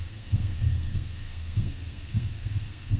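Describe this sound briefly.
Typing on a computer keyboard.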